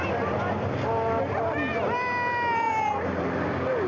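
Racing trucks' engines running on the circuit as a steady rumble under crowd noise, with a voice calling out in two long, drawn-out tones, one about a second in and a slowly falling one from about two to three seconds in.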